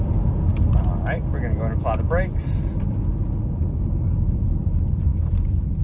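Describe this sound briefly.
A 2012 Porsche Cayenne S's 4.8-litre V8 accelerating through the gears, heard from inside the cabin.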